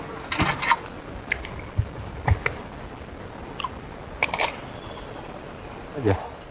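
Steady, high-pitched insect chirring, with scattered small clicks and rustles from handling close to the microphone; the sharpest click comes about four seconds in.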